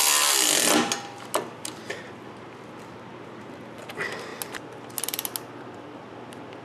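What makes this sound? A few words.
electric ratchet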